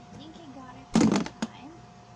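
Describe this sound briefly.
Metal wrench clicking and clinking against a bolt in quick, irregular runs as a bolt is tightened into a plastic wagon tub, with one louder knock late on, over a faint steady hum.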